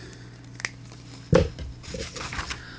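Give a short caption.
A person's sounds close to a microphone between voiceover takes.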